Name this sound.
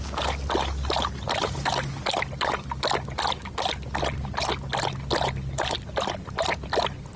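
dog drinking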